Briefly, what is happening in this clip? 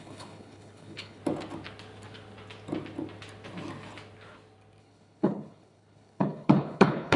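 A marking knife scratching along a steel square into a wooden rail, with a few light knocks.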